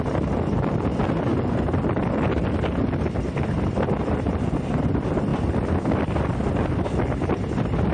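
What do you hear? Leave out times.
Heavy wind buffeting the microphone at the open window of a moving passenger train, over the train's steady running rumble.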